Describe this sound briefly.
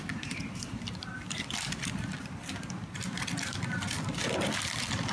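A thin clear plastic bag crinkles and rustles as it is handled and pulled open, in irregular crackles.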